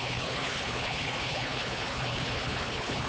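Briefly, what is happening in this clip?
A motor vehicle engine running steadily at idle, a low even hum under faint outdoor background noise.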